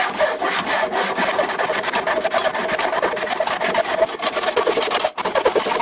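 A manual miter saw cutting by hand through a turned green-oak log: quick back-and-forth rasping strokes, with two brief breaks near the end.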